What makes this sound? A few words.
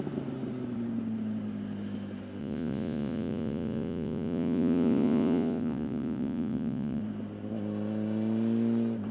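motorcycle engine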